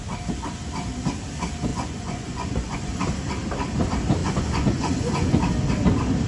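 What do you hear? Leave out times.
Steam locomotive passing beneath with a loud hiss of steam.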